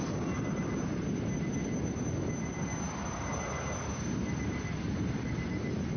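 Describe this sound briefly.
Freight train with EMD diesel locomotives rolling past: the engines run and steel wheels rumble on the rails in a steady, continuous noise.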